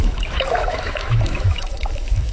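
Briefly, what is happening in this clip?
Muffled underwater gurgling and bubbling from a person thrashing in the sea, heard through a submerged action camera, with a few dull low thuds.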